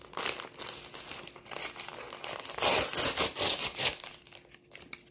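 Brown kraft-paper mailer crinkling and tearing as it is opened by hand, with a louder stretch of rustling a little past halfway.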